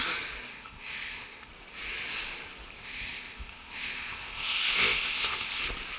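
Rustling swishes of footsteps walking through tundra grass, coming in a few swells, the longest about two-thirds of the way through.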